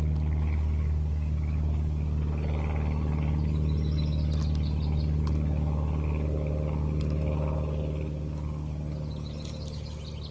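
A steady low motor hum runs throughout and slowly fades over the last few seconds. A bird trills briefly twice, once near the middle and once near the end.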